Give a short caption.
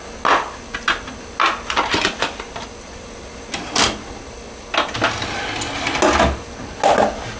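A scattered series of sharp clicks and knocks from hard objects being handled, irregular and spaced out.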